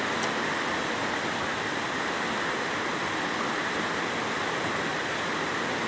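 Fast-flowing floodwater rushing along a flooded street, a steady, even rush of moving water.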